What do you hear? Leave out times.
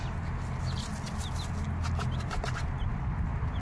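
Mother hen clucking now and then among her six-day-old chicks, which peep in short, high cheeps throughout.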